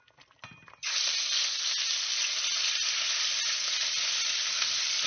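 Ground meat going into hot olive oil and sizzling loudly as it starts to fry, stirred with a wooden spoon. The sizzle starts suddenly about a second in and then holds steady.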